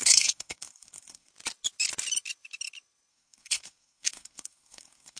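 Small clicks, scrapes and rattles of a screwdriver and loose screws and parts against a metal droid dome as its holoprojectors and panels are unscrewed and taken out, with a short quiet pause a little past halfway.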